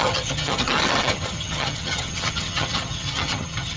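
Scattered light knocks and rattles of a heat pump's metal top panel and wire fan guard being handled and set down onto the outdoor unit's housing, the loudest clatter about half a second in.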